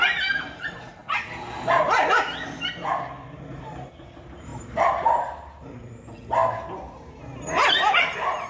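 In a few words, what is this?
dog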